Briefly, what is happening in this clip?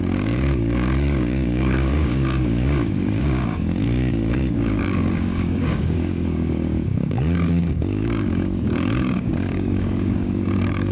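Racing quad (ATV) engine at full race pace, heard close up from on board: its pitch climbs hard under throttle, drops off, and climbs again over and over, as it runs up through the gears and backs off for corners.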